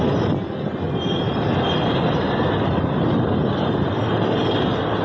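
Wind blowing across the microphone, a steady rushing rumble. About half a second in, the level drops suddenly as a steady tone cuts off.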